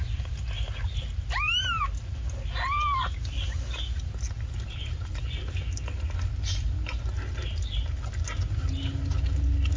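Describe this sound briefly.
Newborn kittens mewing.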